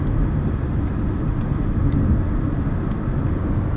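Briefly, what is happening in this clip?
A car driving along a highway, heard from inside the cabin.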